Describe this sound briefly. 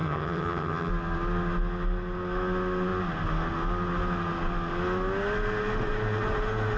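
Small racing outboard engine of a homemade Glen-L Super Spartan hydroplane running under way, with wind and water rushing past. The engine note wavers.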